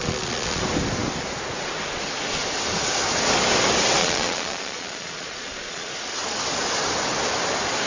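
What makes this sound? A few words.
ocean waves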